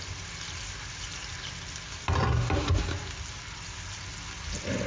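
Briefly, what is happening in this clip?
Chicken thighs pan-searing in oil in a stainless steel frying pan, giving a steady sizzle.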